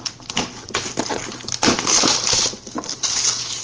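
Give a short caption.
Hands handling and opening a Topps Five Star trading-card box on a tabletop: irregular knocks and taps of the box against the table, with scraping and rustling in between.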